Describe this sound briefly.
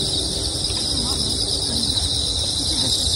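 Crickets chirring in a steady, fast-pulsing high trill, over a low background rumble.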